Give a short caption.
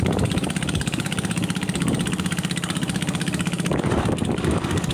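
Small boat engine running steadily, driving a wooden boat along a channel.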